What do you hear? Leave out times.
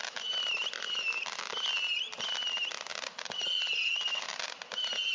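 A saturn missile fireworks battery firing continuously.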